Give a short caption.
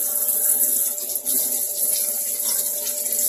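Cold kitchen tap running steadily into a sink, water splashing over a turkey neck being rinsed under the stream.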